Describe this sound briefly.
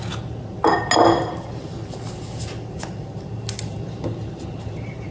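A metal spoon clinking and scraping against a tin and a glass bowl as caramel is scooped out: a few sharp clinks with a short ring.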